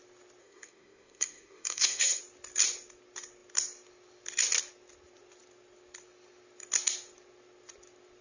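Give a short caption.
Stickerless 3x3 speed cube being turned by hand: quick plastic clicks and rattles as its layers are twisted, in short irregular runs of moves with brief pauses between.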